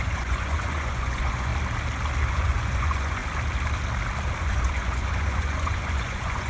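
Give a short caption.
Shallow rocky stream running over stones in small cascades: a steady rushing and trickling of water with a low rumble under it.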